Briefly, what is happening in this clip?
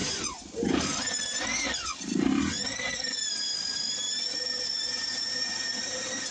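Suzuki Carry 1.0 engine cranked and started by touching the starter wire directly through a makeshift wiring bypass.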